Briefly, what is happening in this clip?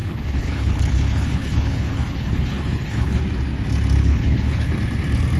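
Diesel tractor engines running steadily.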